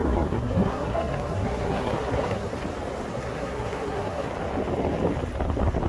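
Wind rushing over the microphone of a camera held out of a moving vehicle's open window, over a steady low rumble of the vehicle rolling along a gravel road.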